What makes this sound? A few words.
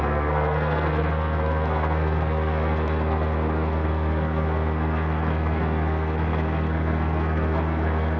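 aircraft engine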